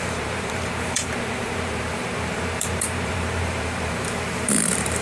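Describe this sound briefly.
Scattered sharp clicks and taps over a steady low hum.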